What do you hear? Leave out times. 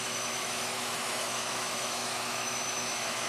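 Vacuum cleaner motor running steadily with a steady whine.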